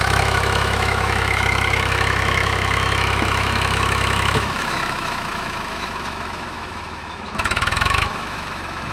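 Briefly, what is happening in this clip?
Swaraj 735 FE tractor's three-cylinder diesel engine working hard, pulling a loaded trailer through soft soil.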